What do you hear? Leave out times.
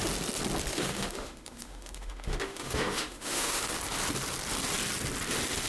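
Clear plastic bag crinkling and rustling as hands pull it off a boxed stainless-steel camp stove, with a few sharp knocks.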